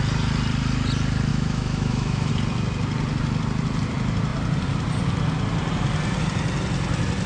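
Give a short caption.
Motorcycle engines running at low revs, a steady low drone with no rise or fall.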